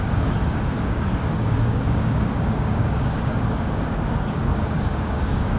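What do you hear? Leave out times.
Steady low outdoor rumble, like wind on the microphone or distant traffic.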